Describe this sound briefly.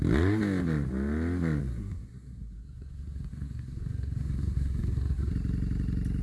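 Motorcycle engine started.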